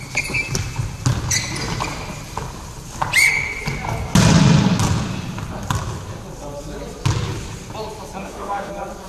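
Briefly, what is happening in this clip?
Handball match play in a sports hall: a handball bouncing on the wooden floor, players' shouts and calls, and short high squeaks, all echoing around the hall.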